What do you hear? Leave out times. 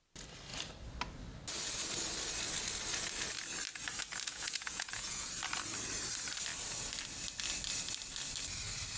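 Spray paint hissing out of a sprayer in long, loud bursts with a few short breaks between them.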